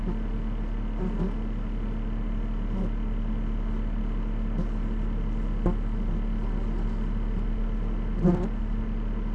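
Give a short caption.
Dacia Solenza car driving over a rough mountain track, its engine and road noise making a steady drone. A handful of sharp knocks break in.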